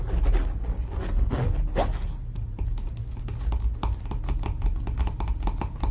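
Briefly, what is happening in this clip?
Fingernails scratching rapidly over a stretched canvas print held right at the microphone.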